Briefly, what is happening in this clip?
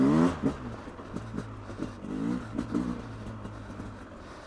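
Beta RR 300 (2024) enduro motorcycle's single-cylinder two-stroke engine.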